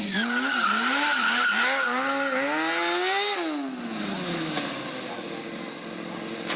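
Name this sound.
motorcycle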